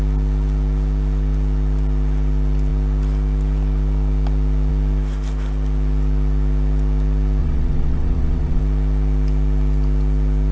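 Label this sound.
electrical hum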